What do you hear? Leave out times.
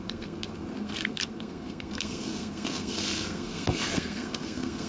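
Sparse small clicks and light handling noise over a faint steady room hum.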